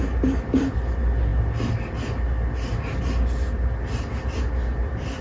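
Pencil scratching on paper in short, faint strokes as a drawing is sketched.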